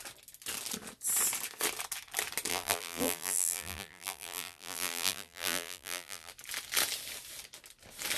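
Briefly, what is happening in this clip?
Irregular crinkling and rustling as a diamond-painting kit's packaging and rolled canvas are taken out and handled, with a few louder crackles.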